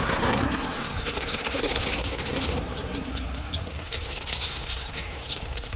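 Sticks of chalk and soft pastel scraping over asphalt, with fingertips rubbing and smudging the chalk powder: an irregular, scratchy rubbing.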